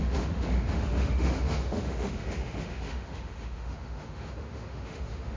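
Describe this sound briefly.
Freight train of loaded flatcars rolling past close by: a steady rumble of steel wheels on rail with clickety-clack over the rail joints.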